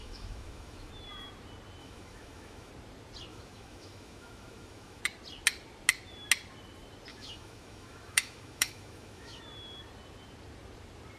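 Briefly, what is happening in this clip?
Medieval-style fire steel struck against flint to throw sparks onto char cloth.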